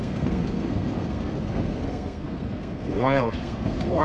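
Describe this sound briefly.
Storm wind gusting against a Soulo BL tent, heard from inside: a loud, unbroken rushing that swells and eases with each gust as the fabric is buffeted.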